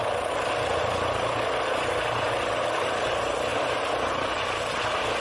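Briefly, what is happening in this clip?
Eurocopter EC155 (Airbus H155) helicopter in a low hover, its twin turboshaft engines, main rotor and Fenestron ducted tail rotor making a loud, steady whine and rush that holds the same pitch throughout.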